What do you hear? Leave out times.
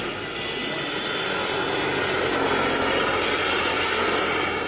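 Turbine-powered model Lama helicopter flying overhead: a steady high turbine whine over rotor and engine noise.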